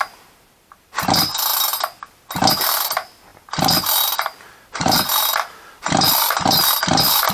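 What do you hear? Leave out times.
Sterwins two-stroke chainsaw's recoil starter pulled repeatedly, cranking the engine over without firing while a compression gauge sits in the spark plug hole.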